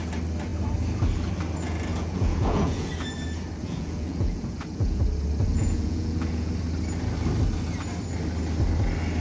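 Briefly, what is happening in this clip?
Diesel engine of a full-size crawler excavator running steadily at working revs, a continuous low hum, with occasional short knocks.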